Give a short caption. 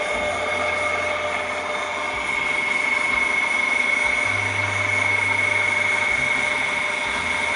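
Small DC motor of a homemade mini aquarium pump running with a steady high-pitched whine, over water splashing from the outlet tube into a glass tank.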